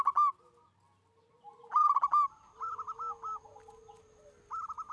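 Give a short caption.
Zebra dove (perkutut) cooing.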